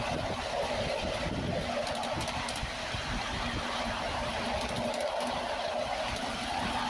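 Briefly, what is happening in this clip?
Steady running noise of a ride-on miniature railway train moving along the track, with a low, uneven rumble underneath.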